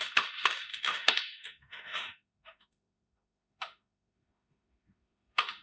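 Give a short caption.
A clear plastic blister tray and a magnetic silicone cable clip being handled, giving three bursts of dense crackling and clicking with a few single sharp clicks between them.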